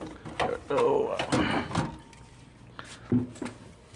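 Rummaging through a cluttered storage drawer: items knocking and clattering, with one sharp knock about three seconds in.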